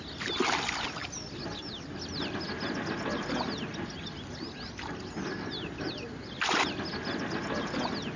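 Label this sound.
fish splashing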